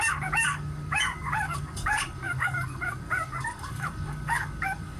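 Week-old Doberman-cross puppies squealing and whining in a quick run of short, high, rising squeaks, about three a second.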